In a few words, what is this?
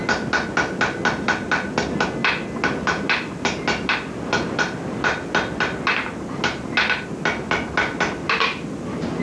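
hammer on anvil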